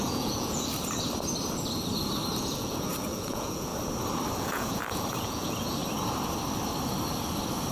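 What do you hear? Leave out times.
Outdoor ambience of insects buzzing in steady, high, even tones, over a low rushing haze, with a few sharp clicks and knocks.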